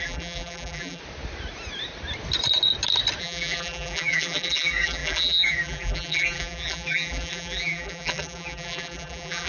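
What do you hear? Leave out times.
Small birds chirping and twittering repeatedly.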